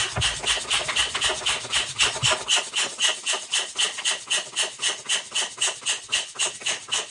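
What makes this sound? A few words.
air pump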